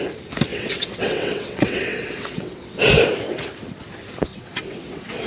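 Handling noise from a swinging handheld camera and footsteps on a forest trail: scattered clicks and rustles, with a louder breathy burst about three seconds in.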